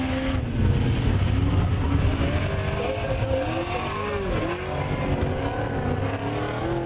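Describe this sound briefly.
Several speedway saloon race cars running hard on a dirt oval. Their engine notes overlap and rise and fall as the cars accelerate and ease off through the bends, a continuous loud racket.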